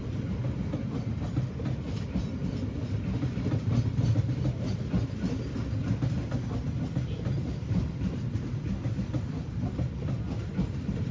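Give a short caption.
Argo Bromo Anggrek passenger train's coaches passing close by, steel wheels rumbling and clattering over the rail joints.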